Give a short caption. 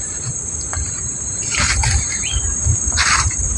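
Insects trilling in a steady high-pitched chorus.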